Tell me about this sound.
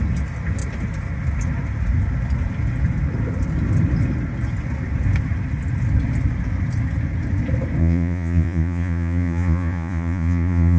Soundscapes > Nature
An Intensifying Storm with Thunder, Rain and Birds (Somerset, England)
An intensifying storm recorded in Somerset, England on the morning of September 7th, 2025 using a Google Pixel 9a phone. I want to share them with you here.
birds, field-recording, lightning, nature, rain, storm, thunder, thunderstorm, weather